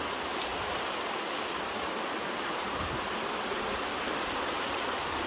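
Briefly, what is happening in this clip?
Shallow mountain river rushing steadily over rocks and small rapids.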